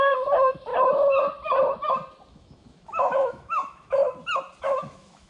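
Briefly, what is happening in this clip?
Beagles barking and baying in quick runs of cries, hounds giving tongue as they run a rabbit.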